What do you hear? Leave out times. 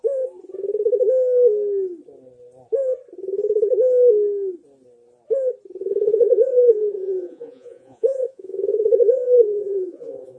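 Ringneck dove (puter) cooing, about six calls in steady succession.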